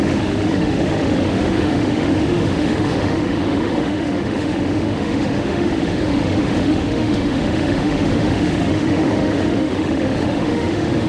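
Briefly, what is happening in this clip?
Steady rumble inside the cabin of an Airbus A320 airliner on its descent to land, engine and airflow noise with a faint steady hum running through it.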